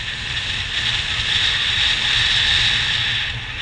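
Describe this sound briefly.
Wind rushing over the microphone of a moving motorcycle, with the engine and road rumble underneath.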